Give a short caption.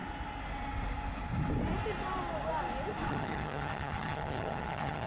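Narrow-gauge train running into the station on the Ravenglass & Eskdale Railway. The running noise grows steadily louder as it comes alongside, with a steady high-pitched tone through it.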